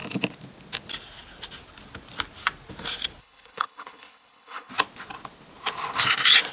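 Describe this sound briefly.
Small clicks, taps and scrapes of an iPod mini being taken apart by hand, as a screwdriver and fingers work its aluminium shell and internal parts.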